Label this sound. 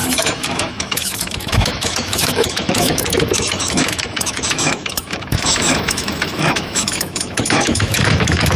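clicking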